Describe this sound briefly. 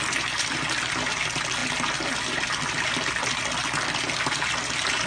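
Steady splashing and churning of water as a dense crowd of koi thrash at the surface of a concrete pond, competing for hand-fed food.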